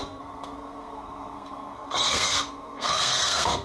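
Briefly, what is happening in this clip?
Cordless drill spinning a homemade roller cable stripper as insulated wire is fed through. It runs in four short bursts.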